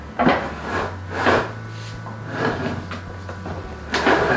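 Rustling, scraping handling noises from gloved hands working inside a plastic pet incubator, four short scrapes with the loudest about three and a half seconds in, over a steady low hum.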